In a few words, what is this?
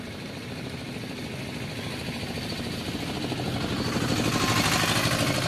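engine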